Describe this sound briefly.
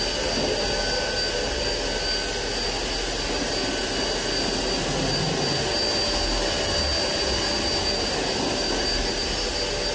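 Hoover ONEPWR Evolve Pet cordless upright vacuum running on a hard floor in bare-floor mode with the brush roll shut off: a steady high motor whine over the rush of suction as it picks up fine particles.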